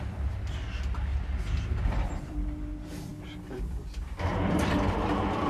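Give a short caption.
KMZ passenger lift: the automatic sliding doors close with a rolling, rattling run.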